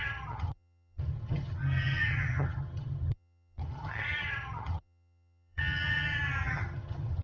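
Four long meows from an elderly male domestic cat, each rising then falling in pitch, spliced one after another with short silent gaps between them.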